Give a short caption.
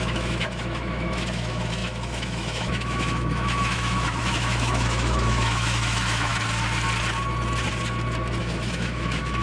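Compact tractor running with a PTO-driven Baumalight forestry mulcher, the drum grinding through brush and small wood. A steady engine hum and a steady high whine sit under dense snapping and cracking of wood.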